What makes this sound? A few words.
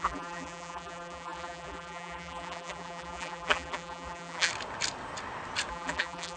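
cat treats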